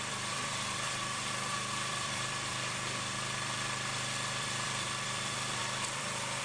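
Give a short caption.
Log splitter's small engine running steadily at a constant speed while oak rounds are split.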